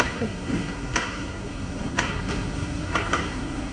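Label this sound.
clock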